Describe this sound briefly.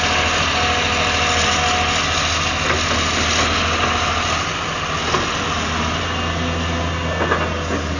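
Caterpillar 320C excavator's six-cylinder diesel engine running steadily while the arm works through brush and trees.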